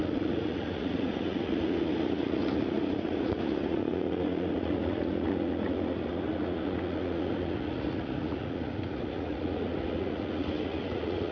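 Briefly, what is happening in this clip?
Motor scooter ridden through city traffic, heard from the rider's seat: a steady mix of its own engine and the road and traffic noise around it, swelling and easing a little as the ride goes on.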